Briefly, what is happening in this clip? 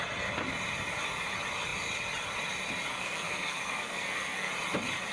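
Steam hissing from steam locomotives.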